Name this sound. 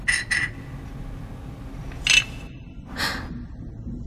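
breathing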